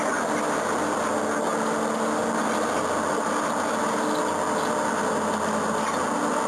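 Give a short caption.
Tracked dozer turning in place: a steady mechanical whine of a few tones over the rattle of the tracks.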